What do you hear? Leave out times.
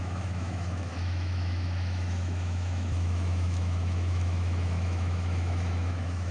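Combine harvester running while cutting wheat.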